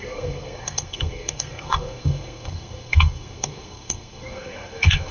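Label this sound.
keyboard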